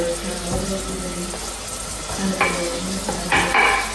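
Chopped vegetables scraped off a wooden cutting board with a wooden spoon into a hot stainless steel pot, where they sizzle. There is a knock at the start and a few sharp knocks of the wooden spoon against the board a little under four seconds in, the loudest of them in quick succession.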